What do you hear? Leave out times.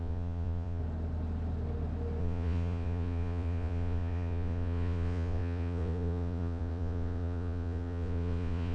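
Bobcat A300 skid-steer loader's diesel engine running steadily as it works loading logs.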